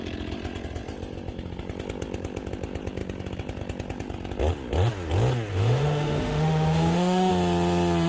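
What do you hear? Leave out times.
Stihl two-stroke chainsaw with a 25-inch bar.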